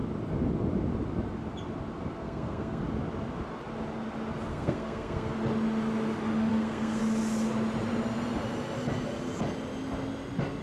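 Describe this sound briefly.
Kintetsu limited express electric train pulling out of a station, its motor hum rising slowly in pitch as it gathers speed.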